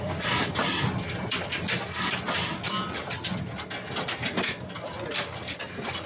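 Old desi diesel engine with a heavy flywheel, running slowly: a steady low hum under a dense run of sharp, uneven knocks.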